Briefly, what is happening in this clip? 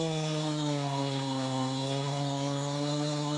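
Two-stroke Husqvarna chainsaw in a chainsaw mill, running at full throttle under load as it rips a log lengthwise.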